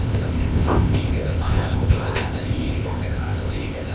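Busy eatery ambience: indistinct voices over a steady low rumble, with a few light clicks.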